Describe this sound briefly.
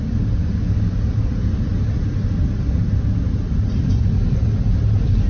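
Steady low rumble of a car driving slowly, heard from inside the cabin: engine and tyre noise on the road.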